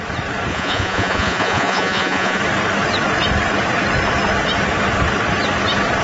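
A steady low engine-like hum with a constant hiss, with faint short high chirps recurring every second or so.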